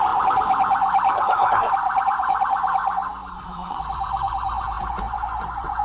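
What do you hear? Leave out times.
Police car siren sounding continuously with a fast, rapid warble.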